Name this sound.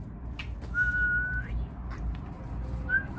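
whistling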